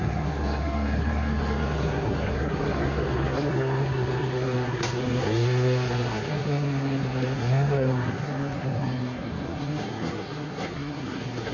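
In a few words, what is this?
car engine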